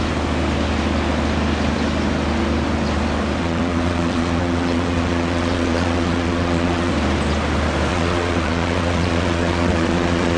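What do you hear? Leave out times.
A steady low engine drone under a constant rushing noise.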